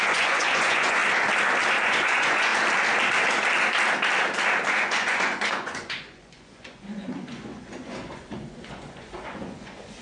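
Small audience applauding, the clapping stopping about six seconds in. After that only faint scattered knocks and rustles.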